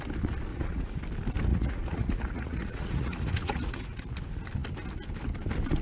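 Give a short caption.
Electric mountain bike rolling fast down a loose rocky track: tyres crunching and rattling over stones, with a low rumble and many irregular sharp knocks and clatters from the bike.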